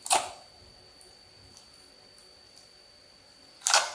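Clear slime squelching and popping as fingers press into it in a glass bowl: two short, sharp pops, one just after the start and one near the end.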